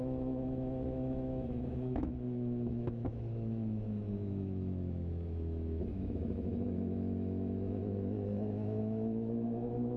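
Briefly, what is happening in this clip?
BMW S1000RR inline-four engine and exhaust heard from the rider's seat, running at low revs in slow traffic. The engine speed eases down and picks back up several times, and a few sharp clicks are heard.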